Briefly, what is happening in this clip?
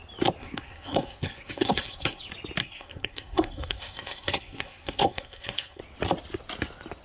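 Kitchen knife slicing green onions on a wooden cutting board: irregular knocks of the blade hitting the board, a few sharp louder ones among lighter, quicker taps.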